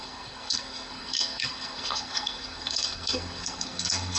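Scattered light clicks and taps of small laptop parts, a cooling fan and a cabled I/O board, being handled and set down on a work mat. A faint low hum joins about three seconds in.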